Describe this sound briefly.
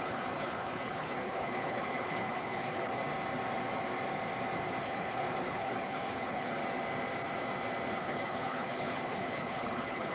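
Steady hum and whir of computer equipment and room ventilation, with several steady whining tones.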